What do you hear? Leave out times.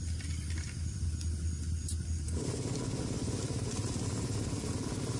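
A low, steady engine hum.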